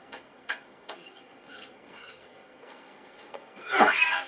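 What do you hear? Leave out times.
Light taps and soft wet slaps of raw spear squid mantle being handled and laid out on a wooden cutting board.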